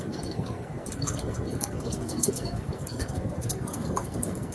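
Laptop keyboard being typed on: faint, irregular key clicks over a low room hum.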